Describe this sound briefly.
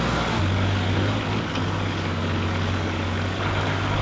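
Tractor's diesel engine running steadily under a front-loader job.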